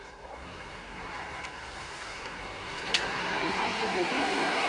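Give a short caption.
Jeep Wrangler engine revving under load in mud.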